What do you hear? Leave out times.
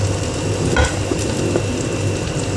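Food frying in a non-stick pan, a steady gentle sizzle.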